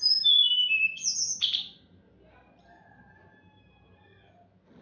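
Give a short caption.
Sikatan rimba dada coklat (SRDC) jungle flycatcher singing: two loud phrases of quick, high, clear whistled notes stepping downward.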